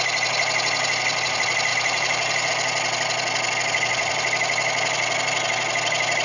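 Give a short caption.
Antique early-1930s Dunlop scroll saw running steadily, its blade stroking up and down, driven by a belt from a separate electric motor while it cuts a strip of wood.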